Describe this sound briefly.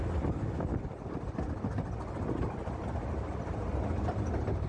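Narrow-gauge Ffestiniog Railway train running with a steady rumble.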